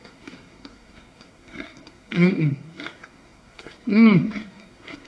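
A person chewing a mouthful of salad greens with the mouth closed: soft, irregular crunching ticks. Twice, about two and three and a half seconds in, she makes a short 'mm' sound through the mouthful.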